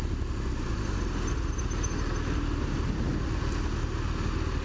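BMW R1200RT boxer-twin motorcycle under way: a steady low rumble of engine and wind noise picked up on the rider's microphone.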